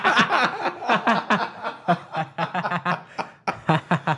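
Two men laughing hard together, a rapid run of breathy chuckles that thins out towards the end.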